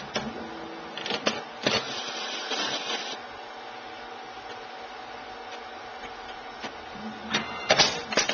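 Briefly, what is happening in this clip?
Automated liquid-handling workcell with a KBiosystems Scorpion plate stacker and a FluidX 712 pipettor running: a steady machine hum.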